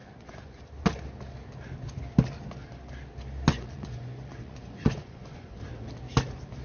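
Strikes landing on a hanging heavy punching bag: five sharp thuds, about one every second and a third, over a low steady hum.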